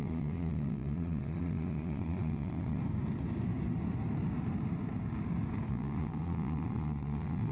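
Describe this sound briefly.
Panavia Tornado's twin RB199 turbofan engines running at high power on the runway before take-off, a loud steady jet roar.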